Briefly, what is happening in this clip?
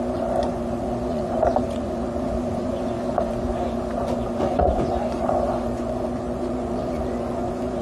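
Scattered clicks and short crunchy bites of someone eating unripe mango slices with chopsticks, over a steady background hum.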